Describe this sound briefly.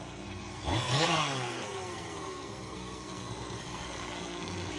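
Gas chainsaw cutting into a pine trunk at full throttle, its pitch sagging under load.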